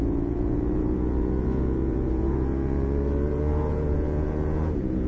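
Bajaj Pulsar RS 200 single-cylinder engine running under throttle, heard from the rider's seat, its pitch rising slowly as the bike accelerates, with a brief change in pitch near the end.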